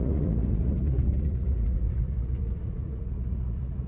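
Pickup truck driving, its engine and road noise a steady low rumble heard from inside the cab.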